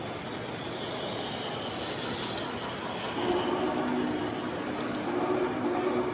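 Model trains running on a layout: a steady rolling, rumbling noise of wheels and motors on track. About halfway in it gets louder and a few steady low tones join in.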